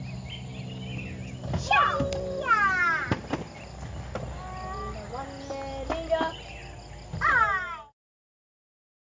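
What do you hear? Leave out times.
A few high-pitched wordless calls.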